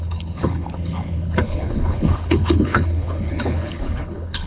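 Light clicks and ticks of hands handling a small freshly caught fish and the fishing tackle in a boat, the sharpest near three seconds in, over a low steady hum that stops about four seconds in.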